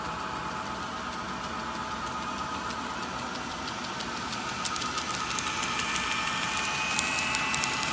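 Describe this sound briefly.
N scale model train running: a steady whine from the locomotive. It grows louder as the train comes close.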